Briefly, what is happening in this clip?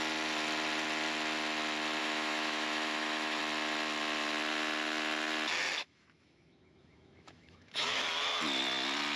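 Milwaukee M12 cordless drill boring into a concrete footing for an anchor, running at steady full speed in three long runs.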